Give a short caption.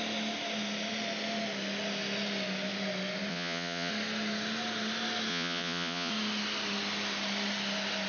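Turbocharged diesel engine of a Pro Stock pulling tractor running flat out under full load as it pulls the sled. The engine note is steady, with a faint high whine that slowly falls in pitch.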